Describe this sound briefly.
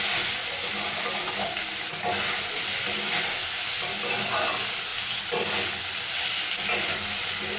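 Moringa drumstick pieces sizzling as they fry in oil with a coating of spice paste, while a metal spatula scrapes and knocks against the aluminium kadai as they are stirred. The sizzle is steady; the spatula strikes come at uneven intervals, a few of them sharper.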